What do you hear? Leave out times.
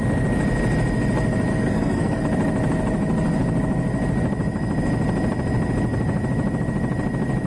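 Helicopter in steady flight, heard from inside the cabin: a loud, unchanging low drone of engine and rotor with several steady whining tones above it.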